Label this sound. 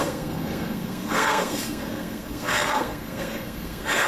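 breathing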